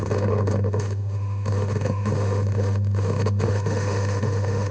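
Steady low mechanical rumble with a noisy hiss above it, engine-like, holding level with a few brief dips.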